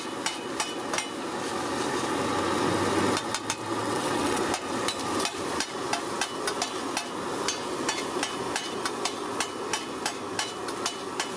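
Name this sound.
spatula on griddle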